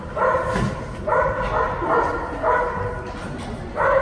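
A dog barking repeatedly, short barks of the same pitch coming about every half second to second, with a pause of about a second before the last.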